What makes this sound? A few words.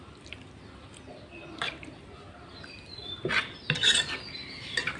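spoon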